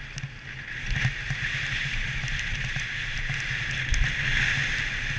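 Mountain bike descending a dirt trail, recorded from a helmet camera: wind rumble on the microphone and tyres rolling over dirt, with a steady high hiss. Louder thumps from the trail's bumps come about a second in and again about four seconds in.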